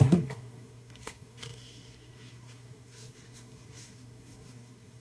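A single low thump about a quarter second in, then faint rustling and light ticks of craft-foam petals being pressed and shaped by hand, over a steady low hum.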